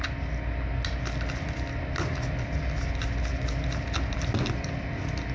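Small precision screwdriver working the last screw out of a Samsung Galaxy A10e's midframe: light irregular clicking and ticking of the driver tip against the screw and frame, with sharper clicks about one, two and four and a half seconds in, the last the loudest.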